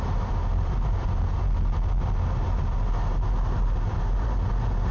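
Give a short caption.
A car's engine and tyre noise heard from inside the cabin while driving: a steady, loud low rumble with no clear changes.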